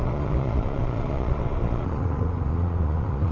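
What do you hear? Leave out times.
Honda CB500X parallel-twin motorcycle riding through heavy city traffic, engine and traffic noise mixed together.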